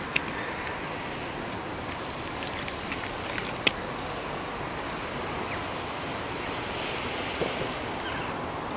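Steady outdoor background noise with a few faint, short clicks.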